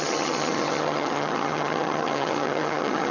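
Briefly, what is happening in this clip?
Frick 00 circular sawmill running, heard from under the carriage next to its feed chain, with a steady mechanical clatter from the carriage drive.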